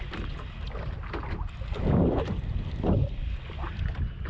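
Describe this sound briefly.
Wind buffeting the microphone over water lapping at a small boat's hull.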